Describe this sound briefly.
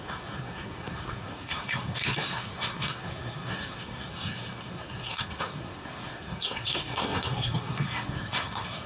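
Rabbits chewing fresh leafy green stems: quiet, crisp crunching and snipping in irregular clusters, with light rustling of the leaves.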